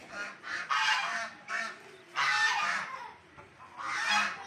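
Domestic white geese honking, about five loud calls at uneven intervals, one of them drawn out longer than the rest.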